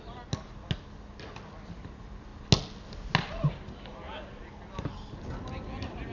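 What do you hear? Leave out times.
Footballs struck hard in shooting practice.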